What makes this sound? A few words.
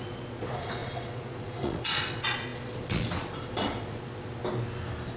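MIG welder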